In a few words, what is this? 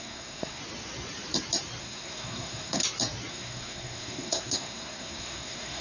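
click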